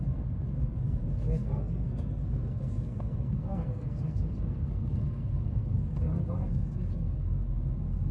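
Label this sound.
vehicle interior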